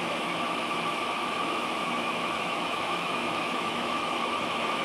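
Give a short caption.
Taiwan Railway TEMU2000 Puyuma tilting electric train moving along the station track: a steady running noise with a whining tone from its electric drive.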